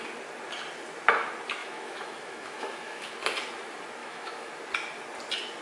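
Close-up eating sounds of fried chicken and rice eaten by hand: irregular sharp smacks and clicks from chewing mouths, about one or two a second, the loudest a little over a second in.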